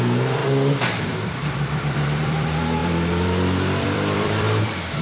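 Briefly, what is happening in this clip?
Car engine running steadily.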